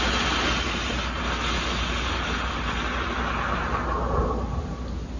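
A long, slow breath out through the mouth, a faint soft hiss that tapers away over about five and a half seconds: the eight-count exhale of a 4-7-8 breathing exercise.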